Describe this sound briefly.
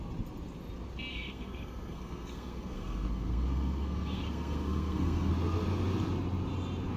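Roadside traffic.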